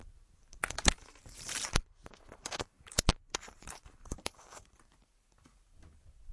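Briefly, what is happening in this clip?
Handling noise close to the microphone.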